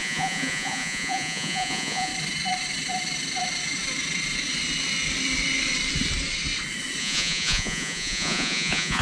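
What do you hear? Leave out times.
Rainforest ambience: a steady high-pitched drone of insects.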